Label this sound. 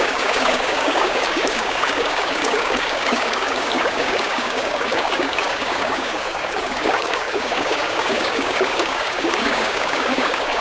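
water splash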